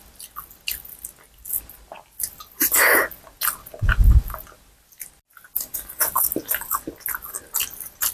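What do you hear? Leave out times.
Close-up mouth sounds of a person eating khichuri by hand: wet chewing and lip smacks in irregular bursts, with short pauses between mouthfuls.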